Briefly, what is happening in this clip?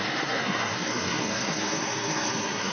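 Jet airliner passing low and close: a loud engine roar with a high whine that glides slowly down in pitch.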